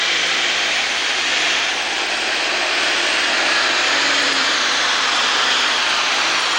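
John Deere super stock pulling tractor's turbocharged diesel engine running flat out under the full load of the pulling sled, a loud steady engine noise topped by a high, held turbocharger whine.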